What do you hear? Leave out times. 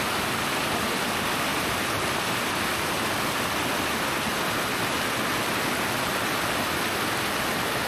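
Fast, shallow mountain stream rushing steadily over mossy rocks and small cascades: the outflow of a karst spring.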